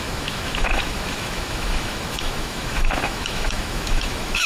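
Footsteps crunching through dry bracken and twigs, with scattered snaps and crackles and pine branches brushing past. There is a louder rustle near the end.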